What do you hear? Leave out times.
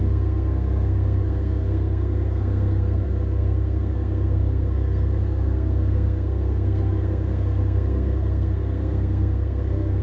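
Large diesel engine running steadily, heard from inside a haul truck's cab as an even, loud low drone with a steady hum above it.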